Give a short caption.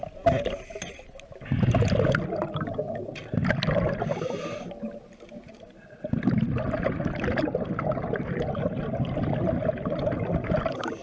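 Underwater bubbling and water rush picked up by a diver's camera.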